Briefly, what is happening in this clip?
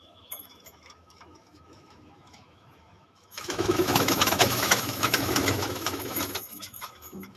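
Domestic pigeons cooing in a loft.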